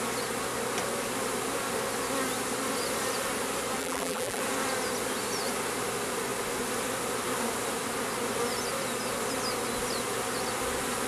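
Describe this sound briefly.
Honeybee swarm buzzing: a steady, continuous hum of many bees flying around and clustering on a swarm trap as the swarm moves into it.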